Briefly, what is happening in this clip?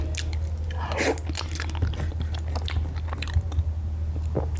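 Close-miked eating sounds of garri fufu with ogbono soup eaten by hand: scattered wet chewing and lip smacks over a steady low hum.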